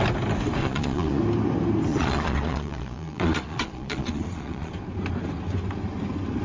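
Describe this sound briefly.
Split-body rear-loader garbage truck's diesel engine running, speeding up several times, while plastic carts knock and bang against the rear hopper as they are tipped by hand.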